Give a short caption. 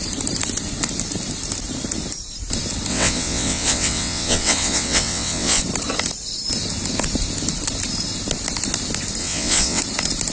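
Wood campfire crackling, with frequent sharp snaps and pops over a steady high hiss.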